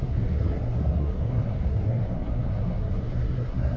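Intercity coach moving at low speed: a loud, steady low rumble of engine and running noise.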